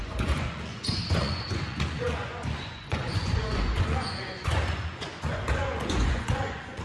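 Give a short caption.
Several basketballs bouncing irregularly on a gym floor as players dribble, the thuds overlapping throughout, with a few short high squeaks.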